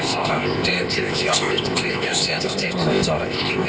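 Basketball game broadcast audio: the ball dribbling on the court amid many short, sharp sounds of play, with a commentator's voice low underneath.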